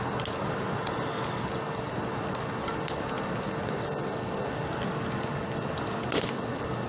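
Campfire crackling: scattered small irregular pops and snaps over a soft steady hiss, with one sharp loud pop about six seconds in.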